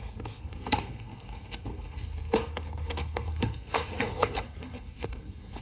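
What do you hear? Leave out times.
Cardboard box being handled and opened by hand: irregular sharp taps and clicks with crinkling of cardboard and packing.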